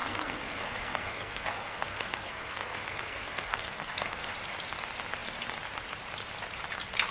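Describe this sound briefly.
Steady rain falling on roofs and wet paved ground.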